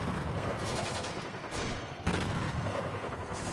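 Dense, rapid gunfire with machine-gun bursts, starting suddenly and continuing without a break, with a fresh surge about two seconds in.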